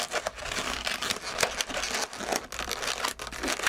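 Gloved hands rubbing, squeezing and pressing inflated latex twisting balloons, a quick irregular run of short rubbing and crackling noises as the balloon pumpkin is pushed flat.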